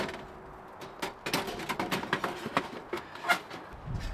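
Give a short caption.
Irregular clicks, knocks and clatters of camp gear being handled and set up, with low gusts of wind on the microphone.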